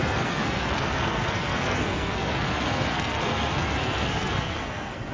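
E6 and E5 series Shinkansen coupled set passing through at high speed: a loud, steady rushing noise that drops away near the end as the last car goes by.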